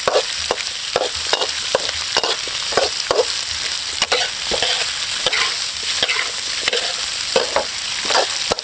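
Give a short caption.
Chicken offal frying in hot oil, sizzling steadily, while a utensil stirs and scrapes the pan in quick repeated strokes.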